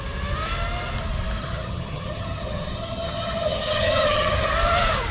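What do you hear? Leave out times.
FPV quadcopter's motors and propellers whining, the pitch wavering and gliding up and down with throttle changes, over a steady hiss.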